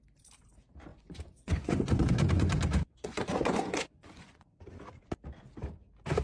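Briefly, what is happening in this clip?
Kitchen cleaning and tidying clatter: a long run of thunks, knocks and scrapes as kitchen items are handled, wiped and put away.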